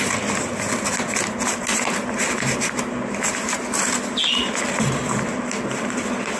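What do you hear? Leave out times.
White paper rustling and crinkling in the hands as it is folded and a flap is pushed inside and pressed down, with scattered small crackles and clicks.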